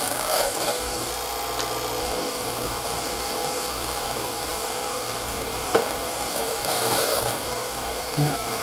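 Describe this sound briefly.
Bench grinder running steadily with a motor whine while short steel rods held in pliers are ground against the wheel.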